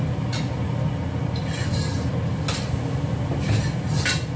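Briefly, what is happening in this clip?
Vegetables stir-frying in a steel wok over a gas flame.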